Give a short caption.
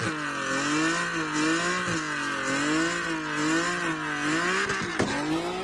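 Infiniti G37's 3.7-litre V6 revved hard in a burnout, with the rear tyres squealing.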